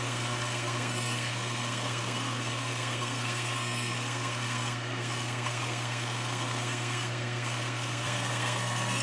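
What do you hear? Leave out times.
Metal lathe running, its tool cutting a back cut (a 30-degree chamfer) on the back of a VW intake valve head spun in a collet chuck. A steady motor hum underlies it, and a thin high-pitched ringing comes and goes several times, with two brief drops in loudness.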